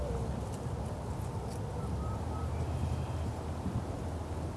Ken Euers Nature Area, Green Bay, WI, USA - Rattling reeds and melting snow
Brown County, Wisconsin, United States of America